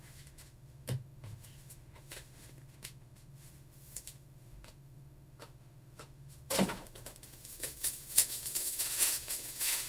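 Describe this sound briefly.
Trading cards and their packaging handled on a desk: scattered soft clicks and rustles.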